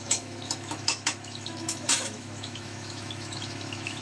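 Cumin seeds and green chillies spluttering in hot oil in a wok for a dal tadka: several sharp pops in the first two seconds, then a steady sizzle, over a low steady hum.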